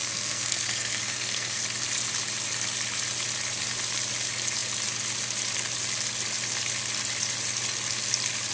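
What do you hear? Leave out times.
KitchenAid top-loading washing machine filling.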